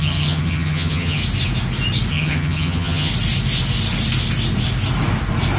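Budgerigar chicks in a clay-pot nest making a few short, high chirps over a steady low hum.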